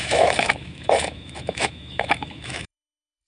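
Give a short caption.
Knife chopping winged beans on a wooden chopping board: sharp, irregular taps and crunches.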